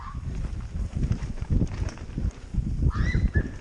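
Enduro dirt bike being ridden on a muddy trail, heard through a helmet-mounted camera's microphone: a low, uneven rumble of engine and wind buffeting that surges irregularly.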